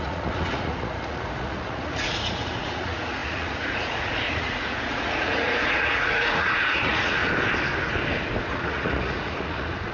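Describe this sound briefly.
Jet engines of a Boeing 777-200LR, its GE90 turbofans running as the airliner taxis or begins its take-off.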